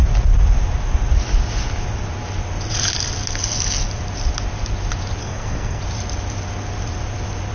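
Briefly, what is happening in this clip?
Dry leaf litter and twigs rustling and snapping in scattered bursts as someone crouched on the forest floor works with his hands.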